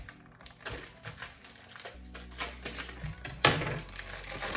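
Handling at a cutting board: a run of light clicks and knocks, with one sharp knock about three and a half seconds in followed by a second or so of rustling.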